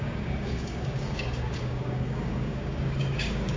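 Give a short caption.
A few light clicks of a small die-cast metal toy jeep being handled and set down on a tiled floor, over a steady low background hum.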